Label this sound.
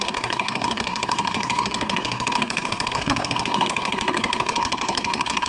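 Stirling engine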